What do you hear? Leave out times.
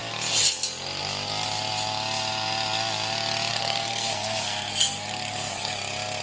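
A small engine running steadily, its pitch wandering slowly up and down over a low hum.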